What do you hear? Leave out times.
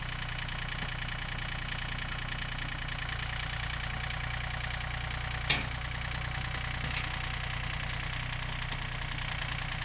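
John Deere 3025D compact tractor's three-cylinder diesel engine running steadily under load while the loader pulls a small tree out of the ground on a chain. A few sharp clicks come now and then.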